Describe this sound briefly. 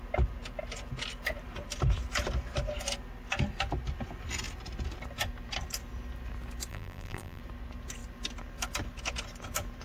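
Plastic wiring-harness connectors clicking and rattling as they are handled and plugged into the back of a factory GM radio and navigation unit, in irregular clicks scattered throughout.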